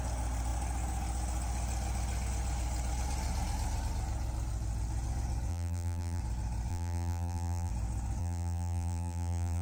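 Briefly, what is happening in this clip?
Ram TRX's supercharged 6.2-litre Hemi V8 idling with a steady low rumble, blipped a little now and then.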